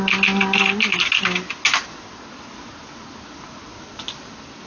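Rapid typing on a computer keyboard, about a dozen keystrokes in the first two seconds, over a held low tone. Then quiet, with a couple of faint clicks about four seconds in.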